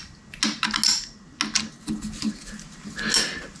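Light metallic clicks and taps of small parts being handled as a little brass bushing adapter is worked out of a Wohlhaupter boring head: a scattering of irregular clicks, the sharpest about a second in and a little after three seconds.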